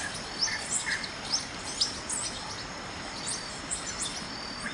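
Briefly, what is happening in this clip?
Birds chirping and calling in a busy chorus over a steady high buzz.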